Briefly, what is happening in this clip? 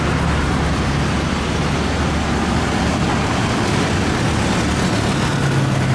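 Slow city street traffic: cars moving off and passing with a steady engine hum and tyre noise.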